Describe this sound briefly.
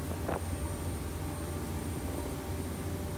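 Steady low engine drone of a boat, heard from on board a moving ferry.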